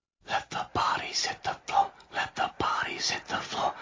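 A whispered voice with sharp clicks among it, starting about half a second in.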